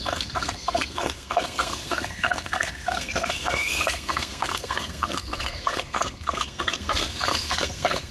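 A Doberman lapping water with its tongue, a quick, even run of laps at about four a second.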